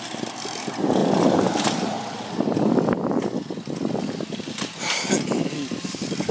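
Riding a bicycle: wind rushing over the microphone, with a steady run of small rattles and clicks from the bike. The noise swells about a second in.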